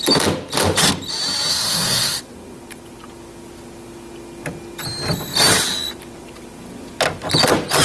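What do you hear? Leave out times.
Cordless impact driver with an 8mm socket on an extension, running in several short bursts as it backs out the bolts holding a side mirror to the door.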